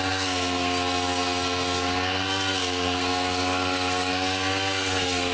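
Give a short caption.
Backpack brush cutter engine running steadily at high speed while its metal blade cuts tall wet grass.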